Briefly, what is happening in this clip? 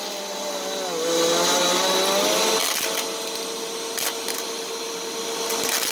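Bissell upright vacuum cleaner running on a shag rug, sucking up plastic pony beads that clatter and rattle through the nozzle. The motor's whine wavers up and down in pitch, and the sound swells and drops as the vacuum is pushed back and forth.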